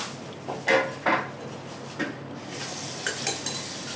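Dishes clinking against each other in a few sharp, ringing knocks. Past halfway, a steady hiss of running water starts.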